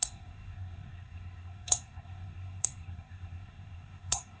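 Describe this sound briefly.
Computer mouse button clicking about a dozen times, single sharp clicks at irregular intervals with a few quick double clicks, over a faint low hum.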